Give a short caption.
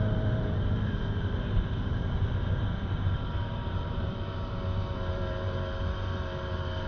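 Small outboard motor pushing an inflatable boat along, running at a steady cruising speed.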